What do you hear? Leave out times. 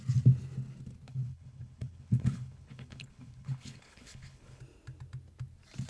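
Grey 3D-printed plastic injection-mold blocks handled and pried apart on a desk: scattered clicks, taps and rubbing.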